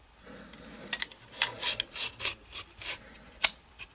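Steel bolt rod of a Charles Daly N4S 12-gauge semi-auto shotgun being slid and fitted against the magazine tube and bolt: a quick run of about a dozen short metallic scrapes and clicks, beginning about a second in.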